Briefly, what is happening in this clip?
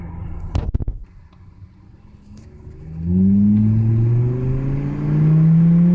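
Volkswagen Golf Mk6 2.5-litre five-cylinder through an AWE catback exhaust, heard from inside the cabin.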